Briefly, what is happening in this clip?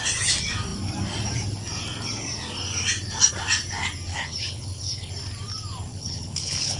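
Outdoor garden ambience: birds chirping.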